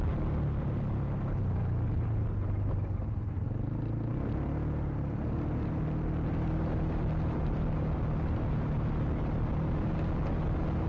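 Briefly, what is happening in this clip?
Off-road vehicle's engine running under way on a dirt track.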